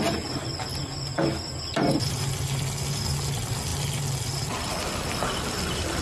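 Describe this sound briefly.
Potato and carrot chunks frying in hot oil in a nonstick pan.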